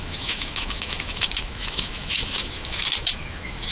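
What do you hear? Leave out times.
Small black plastic phone tripod and clamp phone holder being handled: irregular sharp plastic clicks and snaps, with light rustling of plastic packaging between them.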